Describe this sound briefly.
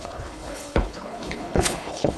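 Close-miked eating: metal forks clinking and scraping on a metal tray and a ceramic bowl, with noodle slurping and chewing in between. The sharp clicks come irregularly, bunching into busy runs several times.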